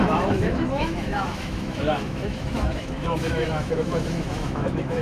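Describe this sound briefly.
Wind buffeting the microphone over indistinct voices aboard a sailing catamaran.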